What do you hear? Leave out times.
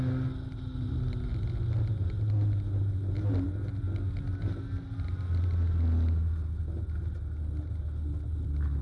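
Four-cylinder race car engine heard from inside the cockpit, running hard and revving up and easing off again and again with the throttle as the car laps a dirt oval.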